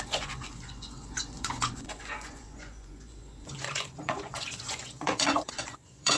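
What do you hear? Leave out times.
Spatula scraping and tapping in a fine metal mesh sieve as blended watermelon pulp is pressed through it to strain out the seeds: a run of faint scrapes and clicks.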